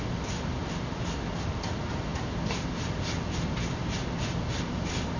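Wide paintbrush bristles sweeping loose scenery dirt off a flat model-layout surface: faint, quick, even strokes at about three or four a second.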